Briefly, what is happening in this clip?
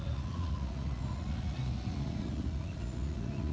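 A procession of cruiser and touring motorcycles riding slowly past one after another, many engines running at low revs in a loud, continuous low drone.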